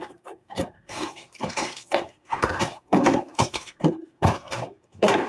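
Rigid clear plastic blister packs being handled and set down on a table: a string of irregular crinkles, clacks and scrapes.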